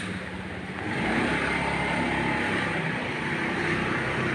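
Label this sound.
vehicle engine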